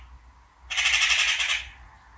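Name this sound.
magpie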